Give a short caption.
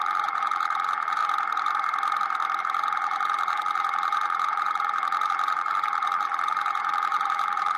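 Grasstrack race car's engine running steadily at low revs, heard from the action camera mounted on the car, with no change in pitch.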